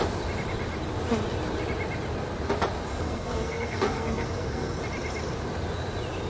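Swarm of honey bees buzzing steadily as a package of bees is shaken out into a hive body, with about four sharp knocks from the wooden package box being jolted.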